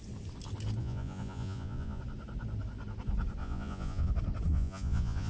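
Dog panting rapidly and steadily through an open mouth, with a few low thumps about four seconds in.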